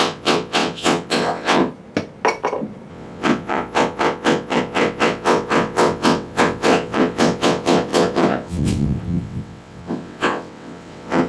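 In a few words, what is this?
chisel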